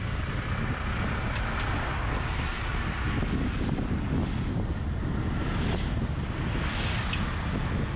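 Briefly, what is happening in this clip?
Road traffic heard from a moving vehicle: a steady low rumble of road and wind noise, with other vehicles passing and swelling louder several times.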